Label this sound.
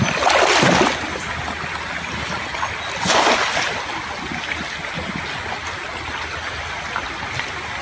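cast net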